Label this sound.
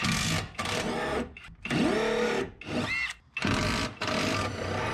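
impact wrench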